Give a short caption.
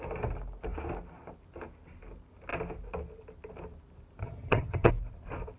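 Clear plastic Bakugan battle arena parts being handled and set down on a desk: irregular plastic clicks, rustling and knocks.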